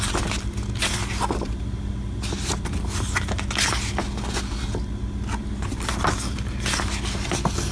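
Pages of a glossy board-game rule book being turned and handled: soft, scattered paper rustles and flicks, with a sharper flick about five and a half seconds in.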